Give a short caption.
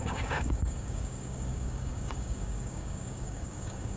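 Background noise of a home recording setup: a steady high-pitched electrical whine over a low hum.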